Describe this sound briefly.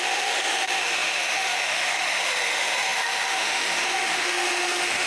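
RYOBI jigsaw with a fine-toothed dual-cut scroll blade running steadily as it cuts a curve through thin plywood.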